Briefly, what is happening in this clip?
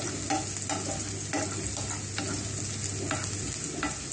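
Chopped onion and garlic frying in a nonstick pan, with a steady sizzle. Frequent short clicks and scrapes come from a wooden spatula stirring them against the pan.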